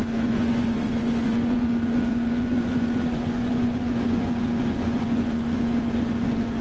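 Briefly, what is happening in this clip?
Honda Civic Type R EP3's 2.0-litre four-cylinder engine at high revs under load, heard inside the cabin.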